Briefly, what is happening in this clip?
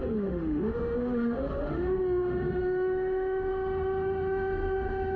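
Electric motor drive of an RC speedboat on a 6S LiPo, whining at high throttle over the rush of water along the hull.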